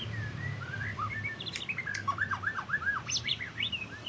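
White-rumped shama singing a run of varied whistled notes: quick rising and falling slurs mixed with sharp chips, sparse at first and then busy from a little under two seconds in.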